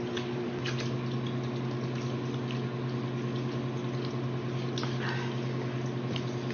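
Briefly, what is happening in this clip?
A steady low machine hum over a faint watery hiss.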